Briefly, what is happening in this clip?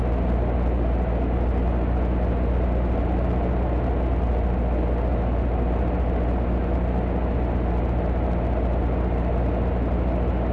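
Cessna 152's four-cylinder Lycoming engine and propeller droning steadily in flight, heard from inside the cockpit along with rushing airflow.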